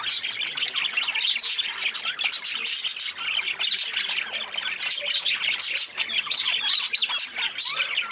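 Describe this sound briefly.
A flock of budgerigars chattering.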